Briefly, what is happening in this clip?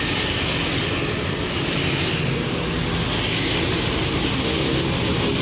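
Street traffic: motorbikes and cars running past on the road.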